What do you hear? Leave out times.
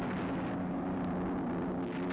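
Heavy bomber engines droning steadily, with the rumble of bomb explosions mixed in.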